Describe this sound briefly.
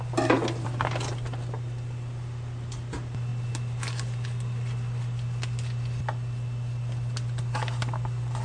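Vacuum-sealed plastic bags of raw pork handled in a stainless steel tray: plastic rustling and crinkling.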